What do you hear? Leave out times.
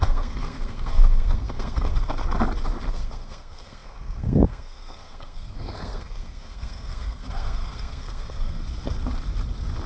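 Mountain bike tyres rolling fast over a trail covered in dry fallen leaves, a steady crackling rush, with occasional sharp knocks and rattles from the bike on rough ground and low wind rumble on the microphone at times.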